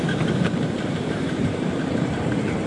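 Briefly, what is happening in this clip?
A 5-inch gauge Simplex 0-6-0 miniature steam locomotive running along the track with its driver aboard.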